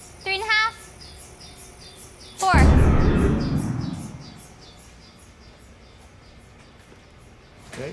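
High-voltage capacitor discharge firing a plasma experiment: a sudden loud bang about two and a half seconds in, dying away over the next two seconds.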